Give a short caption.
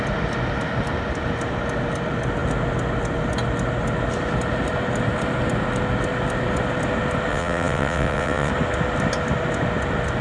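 Sausages sizzling on foil with small scattered crackles, over the steady hum of a countertop cooker's fan holding one constant tone.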